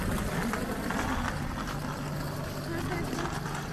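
Low steady electric hum from a PKP Intercity ED160 electric multiple unit standing at the platform, with a couple of level low tones.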